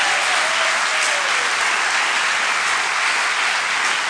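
Theatre audience applauding steadily, a dense, even clapping with the panel on stage joining in.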